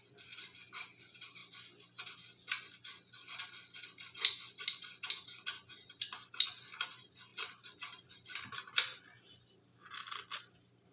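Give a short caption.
Metal pole sections of a floor-stand phone holder being twisted and screwed together by hand: a scraping, rattling grind with several sharp clicks.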